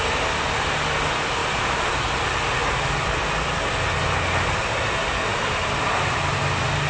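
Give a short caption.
Steady rushing air with a low motor hum, unbroken throughout.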